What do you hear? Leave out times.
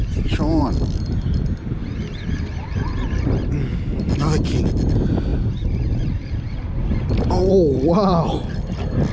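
Steady wind rushing over the microphone.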